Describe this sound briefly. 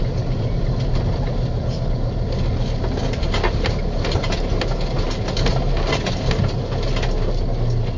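Motorhome engine running as it drives slowly along a gravel lane, a steady low drone heard from inside the cab.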